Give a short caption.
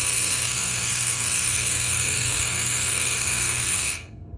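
Chauvet DJ Geyser P7 fog machine firing a burst of fog.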